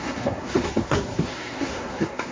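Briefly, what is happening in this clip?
Movement noise inside a small room: a few soft knocks and rustles from someone moving through it with a handheld camera.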